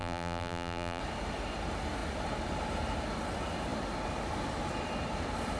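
Taiwan Railway diesel-electric locomotive R155 approaching slowly at the head of a train, its engine giving a steady low rumble that grows slightly louder.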